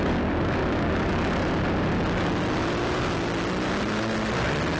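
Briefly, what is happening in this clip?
A 250 cc motocross bike's engine, heard from the rider's own bike, revving up and easing off again and again as the throttle is worked around the dirt track, over a loud rushing noise.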